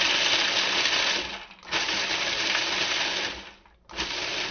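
Food processor pulsed in three bursts, the last one short, chopping walnut pieces, parsley and salt toward a coarse-sand texture.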